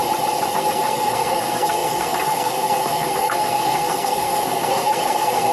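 Stuart Sirius twin-cylinder model steam engine running steadily on steam, with faint irregular ticks. Under it runs the steady sound of the boiler's gas burner, with the gas tap open fully.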